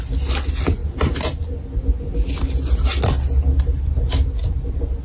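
A deck of tarot cards being shuffled and handled by hand: quiet, scattered soft snaps and rustles of the card edges over a faint low hum.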